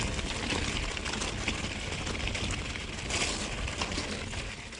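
Mountain bike riding over loose rock and gravel: tyres crunching and the bike rattling in quick irregular clicks, over a heavy rumble of wind on the camera microphone. It fades out near the end.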